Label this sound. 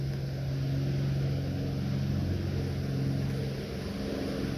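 engine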